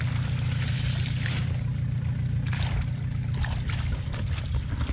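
A steady low motor drone runs throughout, with a few brief splashes and swishes of water as a wet fishing net is pulled up through it.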